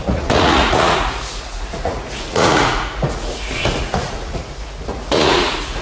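Three heavy thuds about two seconds apart: a body slamming onto padded mats as an aikido partner is thrown and takes breakfalls. Lighter taps of bare feet on the mat between.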